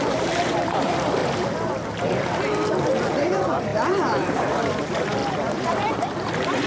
Partida Ca Po-cl Portic, Alicante, Espagne - Plage de Caliete - Javea - Espagne - Ambiance.
Plage de Caliete - Javea - Espagne
Ambiance.
ZOOM F3 + AKG C451B
Alacant / Alicante, Comunitat Valenciana, España